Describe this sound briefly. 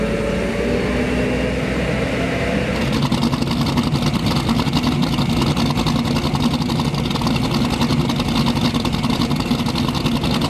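Offshore racing powerboat engines running.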